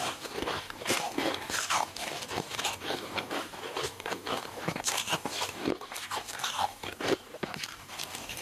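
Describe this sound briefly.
Soft shaved ice being bitten and chewed, many short crunches in quick, irregular succession, mixed with a metal spoon scraping through the ice in the tub.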